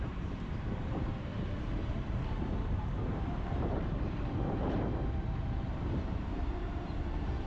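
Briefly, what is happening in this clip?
Steady engine and road noise of a pickup truck on the move.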